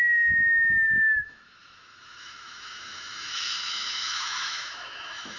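A person whistles one held note for about two seconds, sliding slightly down in pitch. It is followed by a long breathy hiss that swells and then fades over the next few seconds.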